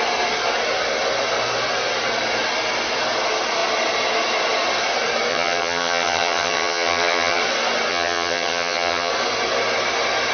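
Handheld hair dryer running steadily, its airflow pushing wet acrylic paint across a board in a Dutch pour.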